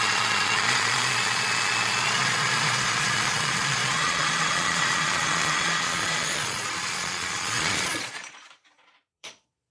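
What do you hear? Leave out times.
Cordless drill spinning a LEGO Technic model of a Toyota 4A-GE engine through its gears, the drill's motor whine mixed with the clatter of the plastic pistons and timing chain.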